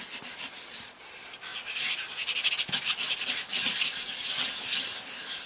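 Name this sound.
paper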